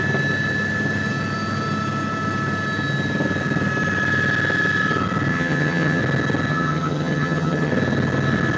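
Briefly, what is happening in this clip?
Helicopter in flight heard from inside the cabin: steady engine and rotor noise with a held whine over a low rumble.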